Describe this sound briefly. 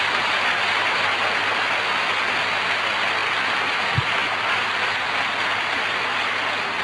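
Large audience applauding, a steady, dense clapping that holds at one level throughout, with a faint low electrical hum beneath.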